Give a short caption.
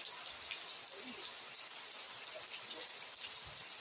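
Steady rain falling, a constant hiss with many scattered drop ticks.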